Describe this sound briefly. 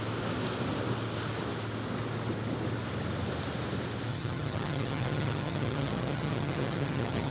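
Toyota FJ Cruiser's V6 engine running as the 4x4 drives slowly through a shallow river, with water rushing and splashing around its tyres.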